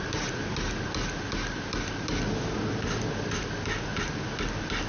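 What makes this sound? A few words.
graphics tablet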